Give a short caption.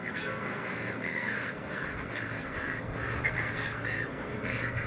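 A flock of birds calling over and over with harsh, crow-like caws, above the faint steady running of a New Holland T7.245 tractor's engine as it works a Lemken reversible plough.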